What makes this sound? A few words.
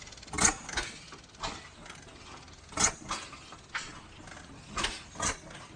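gas engine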